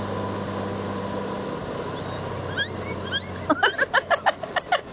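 Yorkie puppy squeaking in a quick run of about nine short, high squeaks in just over a second near the end, over a low motorcycle hum.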